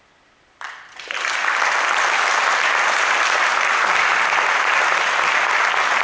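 A hushed pause after the final note. About half a second in, an audience starts applauding; the applause fills out within a second and carries on loud and steady.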